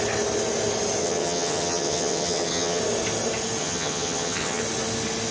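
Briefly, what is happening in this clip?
Steady hum and hiss of a Finn-Power hydraulic CNC turret punch press running idle, with no punching strokes.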